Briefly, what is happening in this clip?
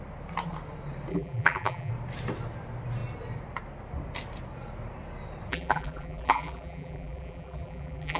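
Unboxing handling of a Google Pixel 6a's cardboard box and paper packaging: irregular light clicks, taps and knocks as the phone, the inner tray and the coiled USB-C cable are taken out. A steady low hum runs underneath.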